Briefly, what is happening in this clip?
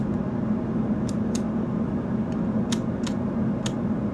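Rotary sweep-speed switch on a Tektronix Type 531 oscilloscope clicking through its detents as it is turned: about fifteen sharp, irregular clicks. Under the clicks runs a steady fan hum.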